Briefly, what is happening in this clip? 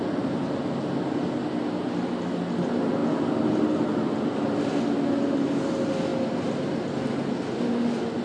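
Cabin noise inside a moving city bus: engine and road noise running steadily, the engine's pitch shifting as the bus speeds up and slows.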